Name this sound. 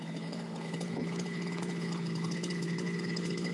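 RC car engine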